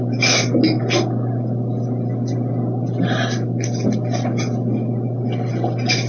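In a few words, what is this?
water tap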